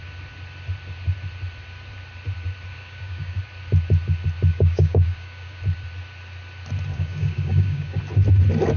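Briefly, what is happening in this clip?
A soft paintbrush dabbing gesso onto a textured canvas.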